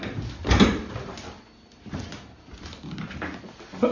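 Handling and movement noises: rustling and shuffling, with one sharp knock just under a second in and a few smaller bumps after it.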